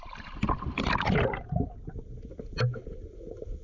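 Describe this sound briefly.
Muffled underwater noise picked up by a diver's camera, a steady low rush of water broken by a few louder bursts of water and scraping noise.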